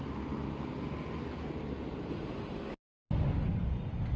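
Steady road traffic noise from passing cars and trucks, a continuous rumble. It drops out completely for a moment about three seconds in, then a louder, lower rumble follows.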